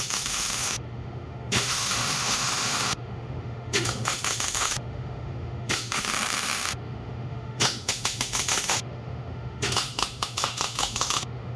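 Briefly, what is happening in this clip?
Wire-feed (MIG) welder laying short stitch welds on a Dana 60 axle housing.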